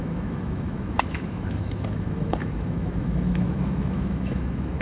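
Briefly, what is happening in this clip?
A few sharp cracks of baseball infield practice.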